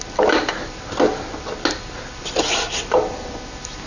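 Light metal clicks and clinks, about five of them spread over a few seconds, as an axle spacer is fitted onto the rear axle of a Honda CB450T motorcycle.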